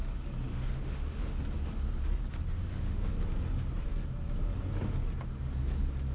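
Suzuki Vitara engine and drivetrain running steadily while driving over sand, heard from inside the cabin as an even low rumble, with a faint high steady whine over it.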